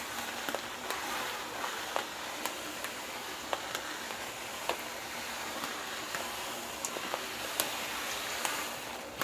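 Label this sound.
sugar pouring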